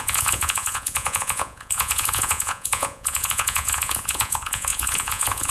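Fast typing on a Redragon Visnu K561 mechanical keyboard with clicky Outemu Blue switches: a dense run of sharp key clicks, with two brief pauses about one and a half and two and a half seconds in.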